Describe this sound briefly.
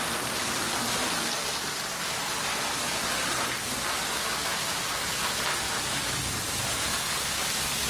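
Water spraying from a hose wand onto a soaked rug and the wash floor.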